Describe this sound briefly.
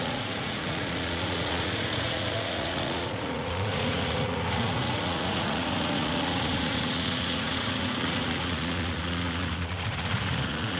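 Several demolition derby stock cars' engines running hard at once, revving up and dropping back over and over as the cars accelerate, back up and push against each other in the mud.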